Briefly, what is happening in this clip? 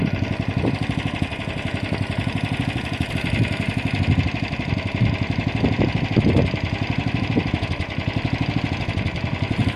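Snowmobile engine running steadily, with occasional low thumps and buffeting.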